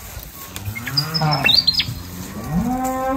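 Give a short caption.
Hereford cows mooing.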